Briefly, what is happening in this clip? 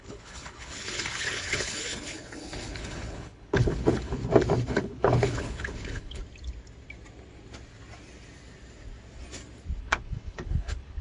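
Scrapes, clicks and handling noise from hands working on a diesel fuel filter housing and cartridge.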